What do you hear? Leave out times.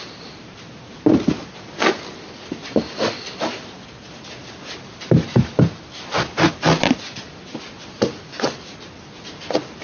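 Pet skunk stomping its front feet on a rug in irregular bursts of sharp thumps, a few at a time with short pauses between; the stomps are play, the mark of a happy skunk.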